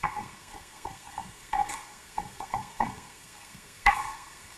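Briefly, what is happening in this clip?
A utensil clinking and scraping against a cooking pot in irregular strokes as onions are stirred in olive oil.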